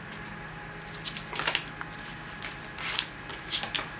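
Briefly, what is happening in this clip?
A dachshund chewing and mouthing a frisbee toy.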